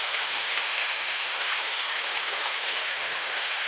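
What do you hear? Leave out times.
Heavy monsoon rain falling steadily on a yard, a dense even hiss of drops on wet ground and puddles, with runoff from the roofs splashing down.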